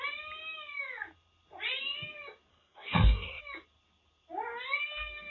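A cat meowing four times in a row, each call rising and then falling in pitch, the last one longest. A dull thud comes with the third call, about halfway through.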